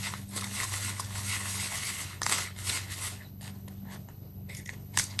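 Small plastic bag of diamond painting drills crinkling and rustling as it is handled, with scattered small clicks and crackles. A faint steady electrical hum runs underneath.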